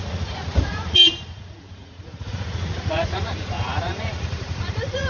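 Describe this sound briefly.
A car engine idling close by, a steady low rumble.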